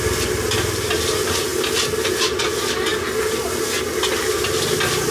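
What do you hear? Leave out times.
Nasi goreng sizzling in a wok while a metal spatula stirs it, scraping and clanking against the pan many times at an irregular pace, over a steady hum.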